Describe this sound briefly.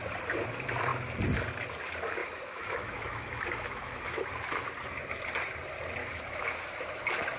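Aquaponics fish-tank water sloshing and splashing as a wire dip net is swept through it to catch red tilapia, over a steady sound of running water.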